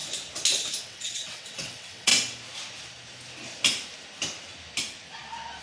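Climbing spurs driving into a palm trunk as a climber steps up, heard as a series of sharp, irregular knocks with clinks from the harness and lanyard hardware.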